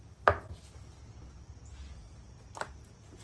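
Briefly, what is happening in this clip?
Meat mallet pounding slices of pork tenderloin flat through plastic wrap on a wooden cutting board.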